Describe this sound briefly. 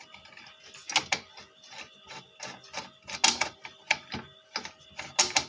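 Hands working inside the open metal case of a V-Guard Prime 1050 inverter: irregular clicks and knocks as the board and battery cable with its ring lug are fitted, over a faint steady hum.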